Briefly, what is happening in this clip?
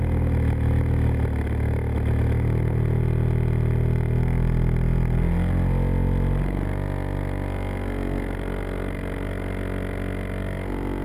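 Small aircraft engine and propeller running steadily under wind rush, heard from a camera mounted on the aircraft.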